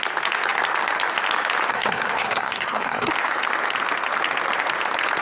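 Crowd applauding steadily, many hands clapping at once, with a brief low thump about midway.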